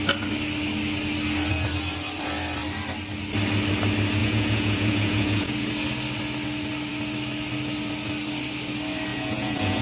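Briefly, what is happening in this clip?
Power tool running and cutting wood, a steady machine hum with sawing noise over it; the sound changes abruptly a few times.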